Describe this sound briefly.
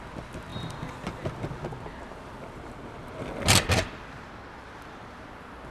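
Longboard wheels rolling over pavement slabs: a steady rumble with small clicks from the slab joints.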